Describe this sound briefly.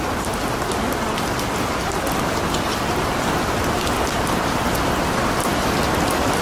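Steady rain falling: a dense, even hiss with scattered sharp drop ticks.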